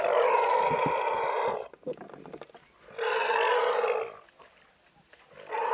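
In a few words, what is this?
elephant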